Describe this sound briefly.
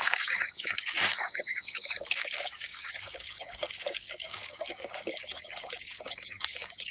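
Water trickling and dripping into a garden pond.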